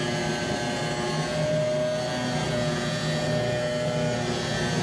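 Electric angle grinder with a thin cut-off wheel cutting through the sheet-steel floor pan of a Triumph Spitfire. It runs steadily under load, a continuous whine over a gritty cutting noise.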